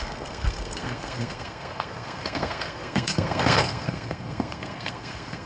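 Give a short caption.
Utensil and cookware clinks.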